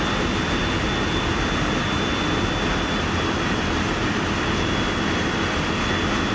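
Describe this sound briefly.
Ship's engines running steadily, heard aboard: a loud, even drone with a thin high whine held over it.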